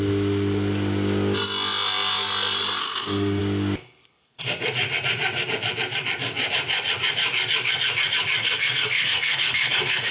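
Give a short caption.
A run of metalworking sounds: a bench grinder grinding a steel edge.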